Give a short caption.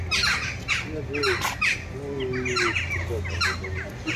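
Busy outdoor park ambience: faint distant voices with many short, sharp high-pitched calls scattered throughout, over an intermittent low hum.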